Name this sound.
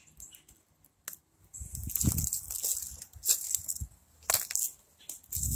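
footsteps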